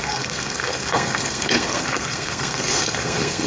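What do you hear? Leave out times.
Tomato sauce simmering with a soft steady crackle in a nonstick pan around fried fish. A nylon slotted spatula clicks and scrapes against the pan now and then as sauce is spooned over the fish.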